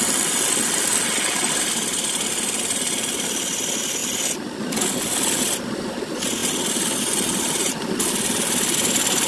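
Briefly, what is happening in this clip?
A wooden vase blank spinning on a woodturning lathe, worked with a hand tool: a continuous scraping hiss of tool against wood.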